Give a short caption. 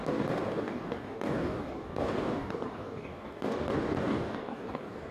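Professional fireworks display.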